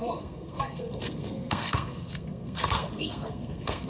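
Two basketballs being dribbled on a hard outdoor court: sharp bounces at an uneven pace, about six of them.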